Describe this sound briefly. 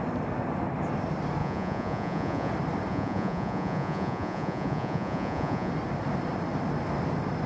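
Steady in-flight cabin noise of an Airbus A320 airliner: jet engine drone and rushing airflow heard from inside the cabin, with a low hum throughout.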